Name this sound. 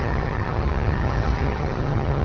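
ambient noise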